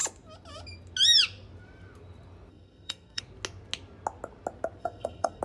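Indian ringneck parakeet giving a few short squawks and chirps, then a run of sharp snapping clicks that speeds up from about three to about five a second.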